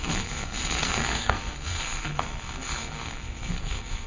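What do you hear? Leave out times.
Small paint roller rolling paint onto a flat backdrop panel: faint sticky crackling in a few short strokes, over a steady low hum.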